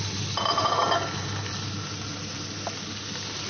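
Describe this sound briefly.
Chicken and rabbit pieces sizzling as they fry in olive oil in an electric paella pan.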